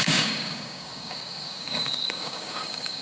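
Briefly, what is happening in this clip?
Insects buzzing on one faint, steady high note.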